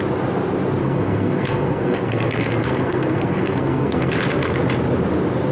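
Plastic 3x3 speed cube being turned fast with finger tricks: a quick run of light clicks as the layers snap round, starting a little under two seconds in and stopping about five seconds in.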